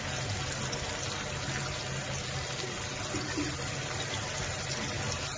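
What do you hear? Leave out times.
Hot oil and tomato masala sizzling steadily in a kadhai as raw chicken pieces are dropped into it to fry.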